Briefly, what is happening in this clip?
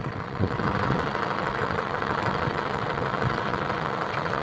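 Diesel engines of a farm tractor and a van running as the tractor tows the stuck van on an ice road with a tow strap, with a few louder surges from the engines working harder.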